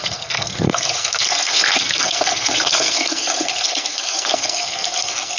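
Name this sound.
pouring water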